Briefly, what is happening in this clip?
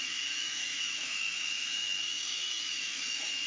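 Syma S026 mini RC tandem-rotor helicopter in flight: its small electric motors give a steady high-pitched whine over the whoosh of its rotors, the pitch dipping slightly a couple of times.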